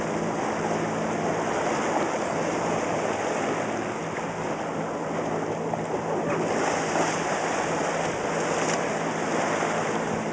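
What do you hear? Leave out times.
Water rushing and splashing along the hull of a moving boat, with a steady low hum underneath from the boat's motor.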